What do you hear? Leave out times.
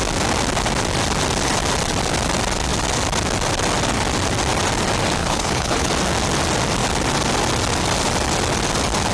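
Zipline trolley running at speed along its steel cable, mixed with wind buffeting the microphone: a loud, steady rushing noise.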